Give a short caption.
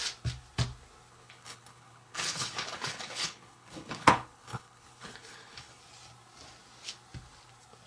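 Scattered light clicks and taps from hands and utensils handling soft dough.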